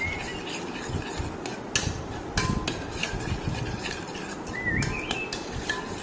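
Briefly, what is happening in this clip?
A steel spoon stirring orange pulp, juice and sugar in a stainless steel bowl: wet sloshing with frequent sharp clinks where the spoon knocks against the bowl, at irregular intervals.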